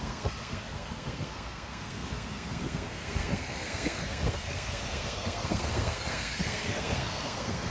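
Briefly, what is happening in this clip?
Wind gusting against the microphone over a steady wash of heavy rain and road traffic on a bridge.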